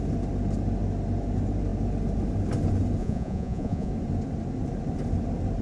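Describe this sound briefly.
A car being driven at steady city speed, heard from inside the cabin: a continuous low rumble of engine and tyre noise that holds even throughout.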